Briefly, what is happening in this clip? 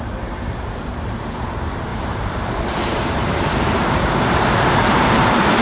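Subway train approaching and running through the station, a steel-wheel rumble on the rails growing steadily louder.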